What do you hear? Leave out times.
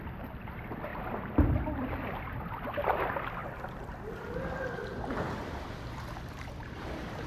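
Water splashing and lapping around a Zet Chili whitewater kayak as it slides off the pool edge into the water and is paddled about.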